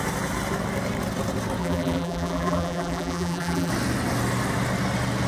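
Engines of the cars in a trailer destruction race running on the track: a loud, steady drone with a constant low hum.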